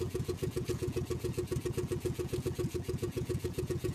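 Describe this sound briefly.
Outrigger fishing boat's inboard engine idling, a steady, rapid putter that holds even throughout.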